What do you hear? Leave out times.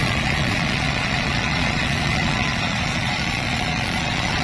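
Band sawmill running steadily with an even low hum while its blade rips a teak slab lengthwise into boards.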